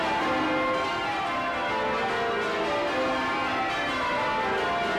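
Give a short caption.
A 1932 Taylor ring of twelve church bells, tenor in C, swung full circle in change ringing and heard close up from inside the bell chamber. Each row strikes down the scale from the high trebles to the deep tenor, one cascade after another in a steady rhythm.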